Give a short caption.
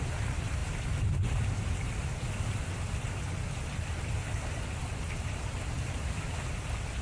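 Steady rain falling, with a few brief low rumbles.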